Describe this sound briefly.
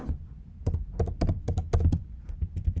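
Typing on a computer keyboard.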